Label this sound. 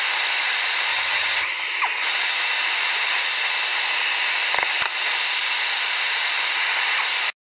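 gas torch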